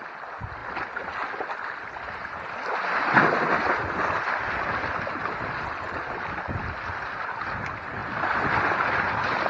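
Small waves washing and lapping against the shore rocks, with wind buffeting the microphone. The wash swells about three seconds in and again near the end.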